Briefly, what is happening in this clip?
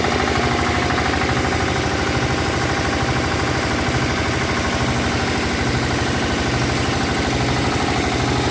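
Rice husk suction machine running steadily: a continuous machine drone with a broad airy rush as its hose draws loose husk from a pile and sends it to the bagging chutes.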